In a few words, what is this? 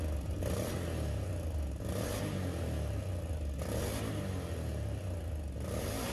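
ATV engine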